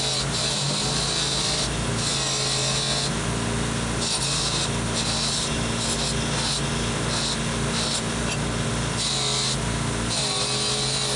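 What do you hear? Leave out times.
Bench grinder running with a wire wheel while small metal plane parts are pressed against it in short passes: a steady motor hum under irregular bursts of scratchy hiss as the wire brushes the parts clean.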